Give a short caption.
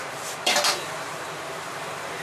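Metal ladle scraping and clanking against a wok while stir-frying noodles over a gas burner, with a steady sizzle and flame hiss underneath.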